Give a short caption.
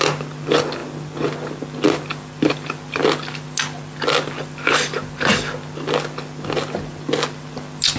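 Close-up crunching and chewing of crisp, unripe sour mango (mamuang bao): repeated sharp, irregular crunchy bites, a few of them louder, over a faint steady low hum.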